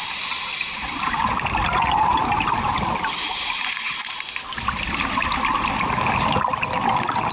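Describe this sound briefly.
Scuba diver breathing underwater through a regulator.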